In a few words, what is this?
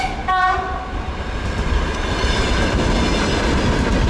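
train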